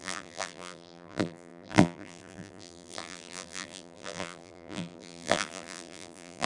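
Baseball trading cards being flipped through by hand, each card slid off the stack with a short flick or snap, irregularly spaced, about fifteen in all.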